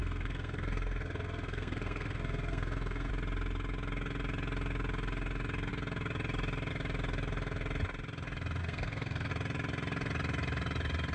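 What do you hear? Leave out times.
Motorized outrigger boat's engine running steadily at speed.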